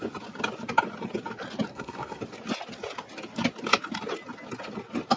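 Irregular scraping, clicking and rustling as hands work electrical wires out through the back of a blue plastic electrical box and ease the box out of its hole in the drywall.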